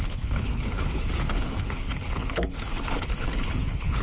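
Mountain bike rolling fast down a dirt singletrack: steady tyre and trail noise under heavy wind rumble on the action-camera microphone, with one sharp knock about two and a half seconds in.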